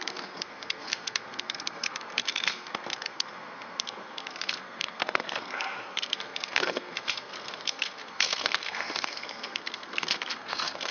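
Hard plastic parts of a Robots in Disguise Optimus Prime toy clicking and rattling as they are handled and pushed together, in irregular flurries of small clicks. The joints are not going in easily.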